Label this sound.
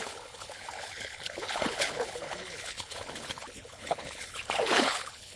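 fish splashing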